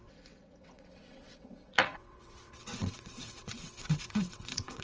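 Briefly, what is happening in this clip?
A cloth rubbing and scrubbing a trailer window's glass and frame to work off leftover sticker adhesive: rubbing strokes, light knocks and short squeaks.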